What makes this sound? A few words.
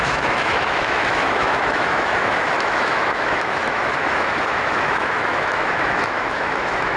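crowd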